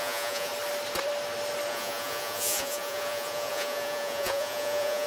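Vacuum cleaner running with a steady high motor whine as its floor nozzle is pushed across a concrete floor. Three sharp knocks come about a second and a half apart as the nozzle and wand strike the floor.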